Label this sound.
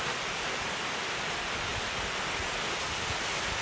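waterfall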